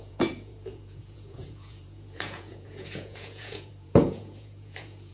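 A few light knocks and clicks of plastic bottles being handled on a table, the loudest a thump about four seconds in as a SodaStream bottle is set down.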